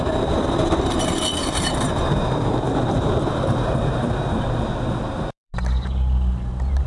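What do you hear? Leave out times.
Tram passing close by, its wheels rolling on the rails.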